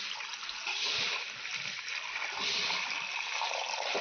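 Water pouring in a steady stream into a stainless-steel bowl, splashing over pieces of smoked pork and dried red chillies.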